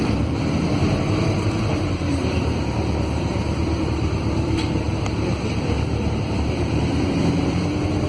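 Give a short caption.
Cabin noise of a Volvo B215RH hybrid city bus under way on a wet road: a steady rush of drivetrain and tyre noise with a faint low hum.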